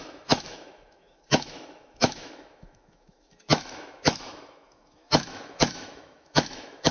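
AR-15 rifle firing ten rapid semi-automatic shots in five pairs, each pair about half a second apart with a short pause between pairs as the shooter moves to the next target. Each shot is a sharp crack with a brief ringing tail.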